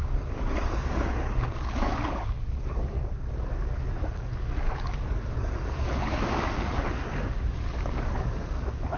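Sea surf washing in, a rushing noise that swells and fades every few seconds over a steady low rumble.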